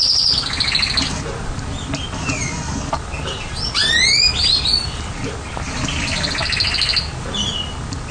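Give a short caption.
Small garden birds chirping and calling in scattered bursts of high notes, some sweeping upward.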